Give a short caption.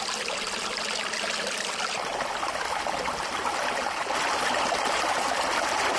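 Water running and trickling steadily: irrigation water from a pond flowing through a channel into a rice field.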